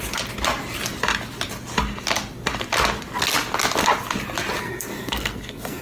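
Foil-lined Grippo's chip bag crinkling as fingers work inside it breaking up a pickle: a run of short, irregular crackles, a few a second, with a louder crinkle near the end.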